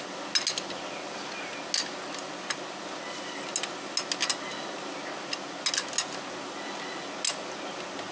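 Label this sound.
lug wrench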